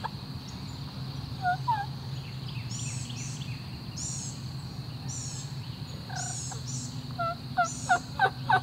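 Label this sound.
turkey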